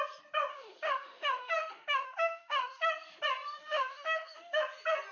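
Dog barking excitedly in a fast run of high yelps, about two a second, as it greets a visitor at the door.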